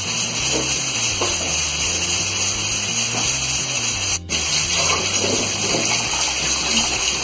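Kitchen faucet running steadily into the sink as pieces of raw pig's feet are rinsed under it. The flow breaks off very briefly about halfway through.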